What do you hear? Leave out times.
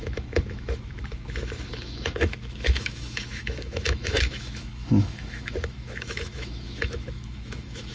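Handling noise from fitting a clip-in helmet liner suspension into a steel helmet shell: scattered clicks, light knocks and rustling of webbing as its clips are pushed onto the studs inside the shell.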